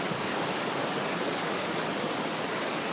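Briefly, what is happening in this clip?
Steady, unbroken rush of fast-flowing water from a waterfall and the whitewater river below it.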